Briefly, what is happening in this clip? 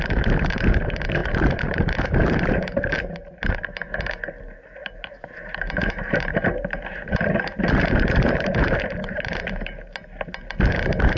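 Mountain bike riding fast down a rough, rocky forest trail: continuous wind on the microphone and the rattle of the bike over stones and roots, with a steady high hum underneath.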